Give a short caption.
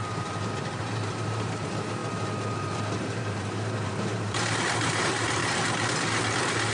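Gehl 1475 round baler running behind its tractor, with a steady mechanical clatter over the tractor's engine hum.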